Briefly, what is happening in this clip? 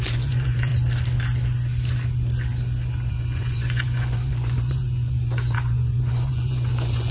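Steady, high-pitched insect chorus, with a low steady hum beneath it and a few sharp clicks.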